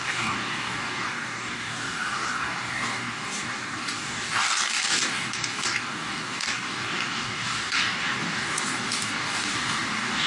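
A hard-shell briefcase being handled on concrete. A short scraping rush comes about halfway through, then a few sharp clicks follow as the case's latches are snapped open, over a steady background hum.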